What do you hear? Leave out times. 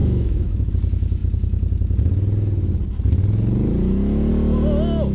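Quad (ATV) engine under way, revving up and dropping back in several long swells as it is ridden through snow.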